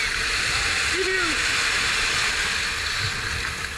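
Rushing white water churning around a kayak running a rapid, a steady hiss of broken water, with brief shouted calls near the start and about a second in.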